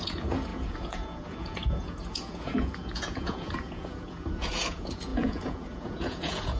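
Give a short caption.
Potato chips being bitten and chewed: scattered crunches at irregular intervals.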